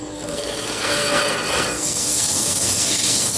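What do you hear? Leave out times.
Wood spindle spinning on a lathe while a hand turning tool shaves it softly.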